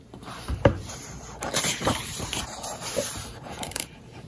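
A paper page of a hardback picture book being turned by hand: a soft paper rustle lasting about three and a half seconds, with a light tap about half a second in.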